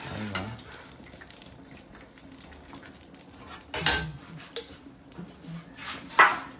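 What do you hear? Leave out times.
Cooking pots and metal utensils clattering: a series of separate knocks and clanks.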